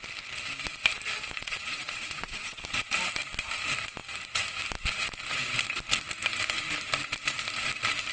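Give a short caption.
Sliced onion sizzling in hot oil in a stainless steel pot, a steady crackle of small pops.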